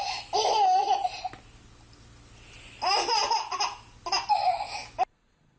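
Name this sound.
baby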